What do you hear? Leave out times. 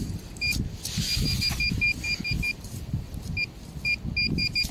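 Handheld metal-detecting pinpointer beeping in short high chirps as its tip is worked through wood-chip mulch.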